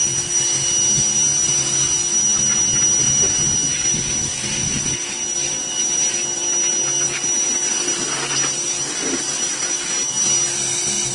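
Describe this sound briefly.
Greenworks pressure washer running steadily, with a constant motor whine and the hiss of the high-pressure water jet spraying against a pickup truck's body.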